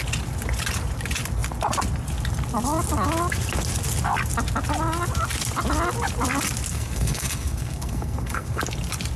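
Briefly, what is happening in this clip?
Domestic ducks and chickens feeding on water hyacinth: many short clicks and snaps of bills pecking at the leaves.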